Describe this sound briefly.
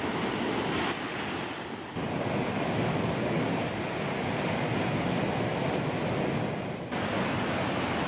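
Flood-swollen river pouring over a dam spillway and through rapids.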